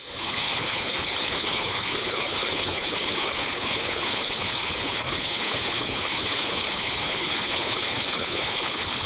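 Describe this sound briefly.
Small waterfall on a mountain creek, water spilling over rocks into a pool with a steady, unbroken rushing splash.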